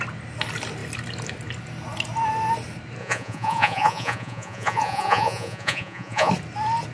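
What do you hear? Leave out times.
Ducklings paddling and splashing in a shallow tub of water, with small drips and splashes throughout.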